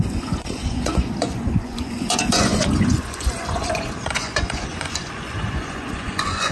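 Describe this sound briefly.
Metal spoon stirring milk and a block of butter in an aluminium pot, with a soft sloshing of the liquid and several sharp clinks of the spoon against the pot.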